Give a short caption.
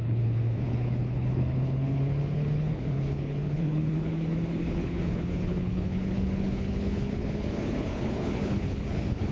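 Honda CBR650R's 649cc inline-four engine pulling along at road speed.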